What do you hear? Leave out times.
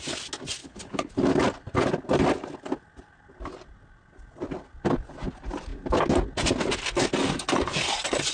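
Small mixed objects clattering, knocking and scraping as they are tossed and slid off a plastic folding table into a clear plastic storage tub.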